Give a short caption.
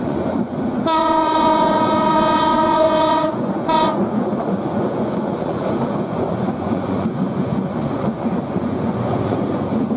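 Train running along the track, heard from on board: a steady rumble of wheels on the rails.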